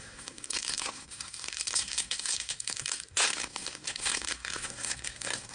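The foil wrapper of a Donruss Baseball card pack being torn open and crinkled by hand, with louder rips about halfway through and again near the end.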